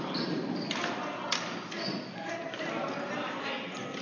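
Floor hockey on a gym's hardwood floor: plastic sticks clacking against the ball and the floor in scattered sharp knocks, with short high squeaks from sneakers, over kids' voices in a large, echoing gym.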